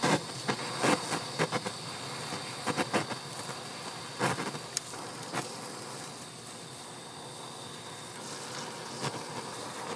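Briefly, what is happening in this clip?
Kitchen utensils clattering and tapping during souffle pancake preparation.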